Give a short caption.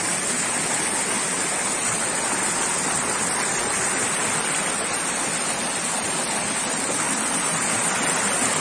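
Shallow mountain stream rushing over rocks.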